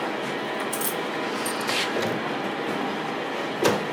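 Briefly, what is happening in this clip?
Keys and lock rattling at a door that sticks, with a few sharp clicks.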